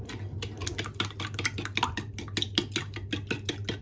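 A metal spoon beating eggs, sugar and milk in a ceramic bowl, clicking against the bowl in quick, even strokes.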